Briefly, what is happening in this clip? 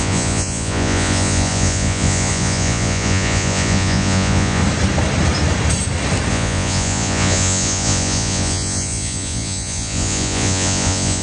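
Freight train of tank cars and covered hopper cars rolling past close by: a steady rumble and clatter of steel wheels on the rails.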